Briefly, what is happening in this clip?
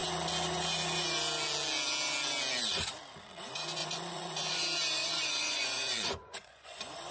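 Cordless compact circular saw cutting in about five runs, its motor pitch dropping as the blade bites and as it winds down between runs.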